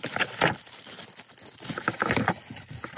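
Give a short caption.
Clear plastic packaging bags crinkling and rustling in irregular bursts as the contents of a cardboard box are unpacked and handled.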